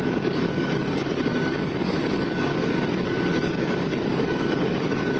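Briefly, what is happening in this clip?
Steady cabin noise of a Boeing 737 in flight, heard from a seat by the wing: an even, dense rumble of jet engines and rushing air, with a faint steady high whine on top.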